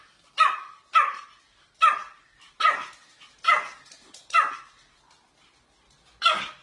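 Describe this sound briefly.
Pomeranian barking repeatedly: about eleven short, sharp, high barks in a loose rhythm.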